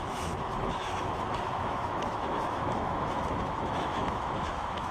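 Steady roar of road traffic on the elevated interstate overhead, heard from beneath the highway deck.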